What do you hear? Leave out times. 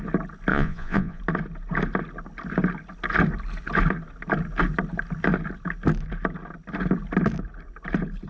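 Water slapping and splashing against a stand-up paddle board, in many short, irregular splashes over a steady wash of water noise.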